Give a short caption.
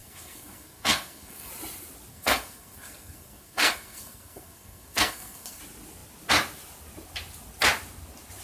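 Open hands swung against the hips, slapping in an even rhythm.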